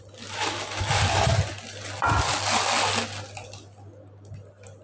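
Clear plastic piping bag crinkling and rustling as it is handled and opened into a small steel cup, with a sharp knock a little over two seconds in. The rustling dies away about four seconds in, leaving only faint ticks.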